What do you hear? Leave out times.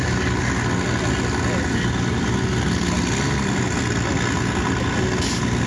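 Supercharged V8 dragster engine doing a burnout.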